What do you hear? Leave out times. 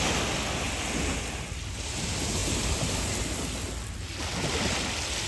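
Small waves washing onto a sandy shore.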